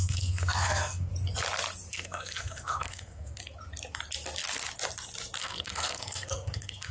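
Footsteps crunching and rustling through dry leaf litter and low plants, in irregular crackles, with a low hum that fades out about one and a half seconds in.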